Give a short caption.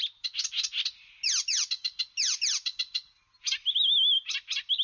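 Songbirds chirping and trilling: short slurred whistled notes.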